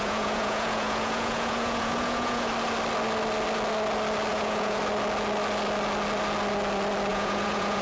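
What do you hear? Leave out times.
Motorcycle engine running at a steady cruising speed.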